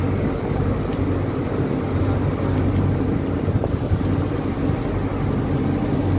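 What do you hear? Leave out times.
A motor boat's engines droning steadily while the boat is underway, with rushing water from the wake and wind buffeting the microphone.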